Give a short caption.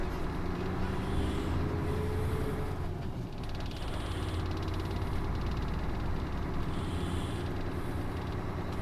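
Heavy truck's engine running steadily with a low hum.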